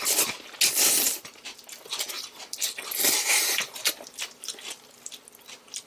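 Slurping and chewing of noodles close to the microphone, in irregular noisy bursts: one at the start, one about half a second in, and a longer one around two and a half seconds in.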